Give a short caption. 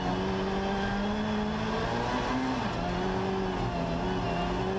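Opel Corsa rally car's engine heard from inside the cabin, running hard under load.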